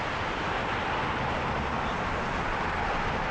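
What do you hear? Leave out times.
Jet engine roar of a Boeing 787-8 rolling out on the runway after landing.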